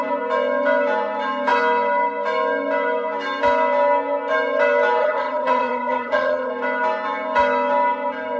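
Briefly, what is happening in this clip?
A set of four manually rung church bells ringing a continuous, rapid peal.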